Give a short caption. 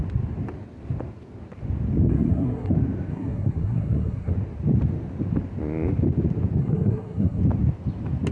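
Footsteps going down concrete steps.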